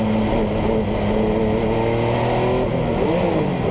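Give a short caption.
Porsche 962C race car's twin-turbocharged flat-six, heard from inside the cockpit at racing speed.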